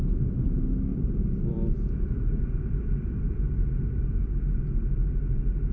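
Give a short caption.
Mercedes E250 heard from inside the moving car: a steady engine and road rumble.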